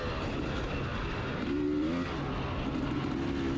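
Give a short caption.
KTM 300 TPI single-cylinder two-stroke engine revving up and down as it is ridden, pitch rising and falling with each burst of throttle, with short lulls where the throttle is eased off.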